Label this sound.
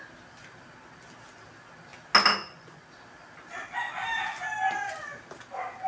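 rooster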